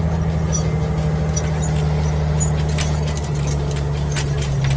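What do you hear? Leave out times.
Semi truck's Caterpillar 3406 diesel engine running at low speed in city traffic, heard from inside the cab as a deep steady drone.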